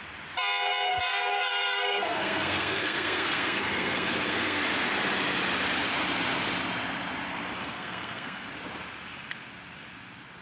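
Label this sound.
train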